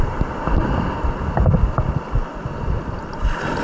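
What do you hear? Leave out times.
Ocean surf breaking and washing up the beach, with wind buffeting the microphone in gusts.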